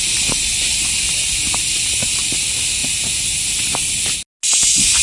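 Footsteps on a concrete road, heard as a few faint ticks under a steady high hiss and a low rumble of wind on the microphone. The sound cuts out for a moment near the end.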